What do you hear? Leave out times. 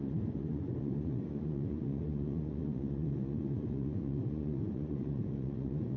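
Steady airliner cabin noise heard from a window seat while descending on approach to land: a dense, even low rush of engines and airflow.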